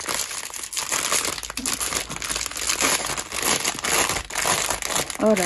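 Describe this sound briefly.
Clear plastic bag of embroidery floss skeins crinkling in irregular bursts as it is handled.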